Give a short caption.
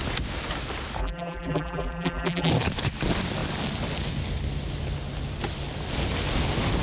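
Bulldozer running under load while pulling a tree out by rope, heard as a dense, continuous crackling and rattling noise with many knocks throughout.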